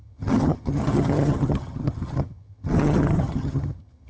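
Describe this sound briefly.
Long nails scratching and rubbing fast through hair on a scalp, close to the microphone.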